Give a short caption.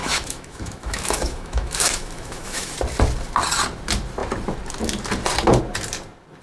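A cardboard trading-card hobby box being opened and its foil-wrapped card packs pulled out and stacked: crinkling foil, cardboard rustling and irregular knocks.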